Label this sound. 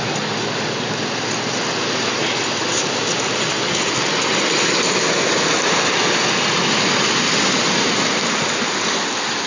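ocean surf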